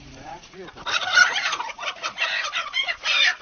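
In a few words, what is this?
chicken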